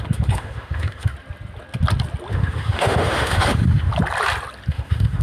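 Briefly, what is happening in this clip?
Water lapping and sloshing against the hull of a wooden outrigger fishing boat, with wind gusting on the microphone.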